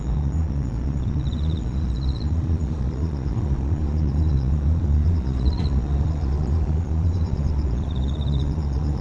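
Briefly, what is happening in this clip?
Night insects chirping.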